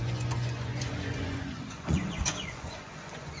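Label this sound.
engine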